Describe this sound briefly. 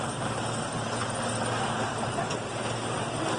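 Chance C.P. Huntington miniature train running along its track, heard from aboard a passenger car: a steady engine drone with the even rumble of the moving cars.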